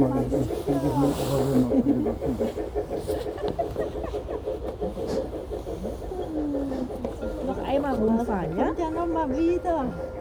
Wonderful Model Trains in an Urban Garden
This front garden model train setup is stunning complete with station, different types of DB locomotives plus all the accompanying sounds. It attracts a small, but admiring, crowd of adults and children alike.
13 November 2011, ~16:00